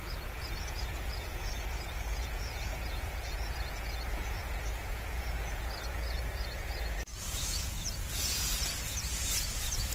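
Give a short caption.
Open-field ambience.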